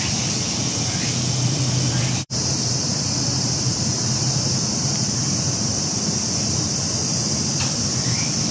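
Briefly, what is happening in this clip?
Steady high-pitched drone of insects.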